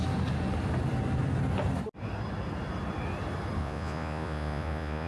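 Outdoor city street noise: a steady low rumble of traffic, broken by a brief dropout a little over one and a half seconds in.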